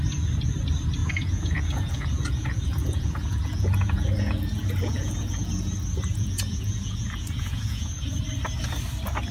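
Insects chirping steadily, a short high chirp repeated about four or five times a second, over a steady low rumble.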